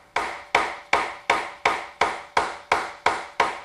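Hammer blows in a steady rhythm, about eleven strikes a little under three a second, each with a short ringing decay.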